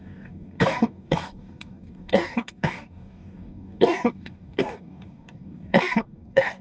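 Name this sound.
cough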